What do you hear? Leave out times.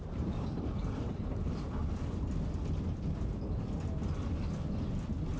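Tram running along the track.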